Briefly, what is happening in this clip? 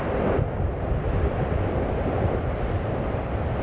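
Deep, steady roaring rumble of an erupting volcano, its crater full of churning lava.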